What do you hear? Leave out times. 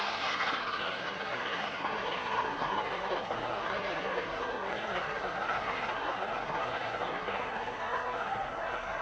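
Steam locomotive J1211, a New Zealand J-class, working its excursion train past, a loud steady rush of exhaust and running noise that slowly eases as it draws away.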